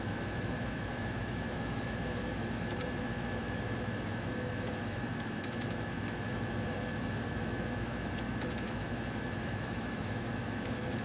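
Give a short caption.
Steady hum of lab instruments and their cooling fans, with a constant high whine and a few scattered sharp clicks.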